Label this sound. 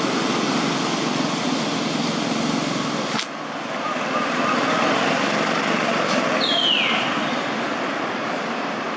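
ambient noise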